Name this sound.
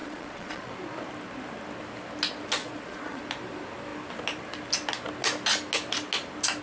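toys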